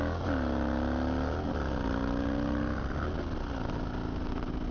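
Harley-Davidson Dyna's V-twin engine running on the move, its pitch lifting and settling a few times as the throttle is worked, over a steady low rumble.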